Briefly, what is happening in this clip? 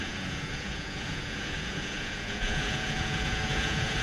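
Arctic Cat snowmobile engine running under way, heard from on board.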